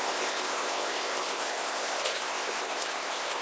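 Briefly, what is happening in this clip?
Steady rain falling, an even, unbroken sound of many drops, weighted toward the high end with little low rumble.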